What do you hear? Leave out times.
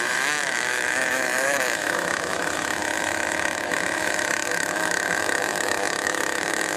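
Motorboat engine running steadily underway.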